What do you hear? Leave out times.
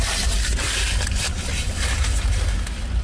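Paper fast-food packaging rustling and crinkling as it is handled, in a string of short rustles, two of them louder.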